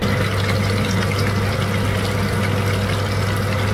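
Spring rolls sizzling as they deep-fry in hot oil in a pan: a dense, steady crackle of tiny pops. It cuts in suddenly just after the start, over a steady low hum.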